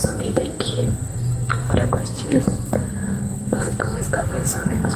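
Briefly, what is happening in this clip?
A woman whispering close to the microphone, with many short, sharp mouth clicks and lip sounds between the whispered words.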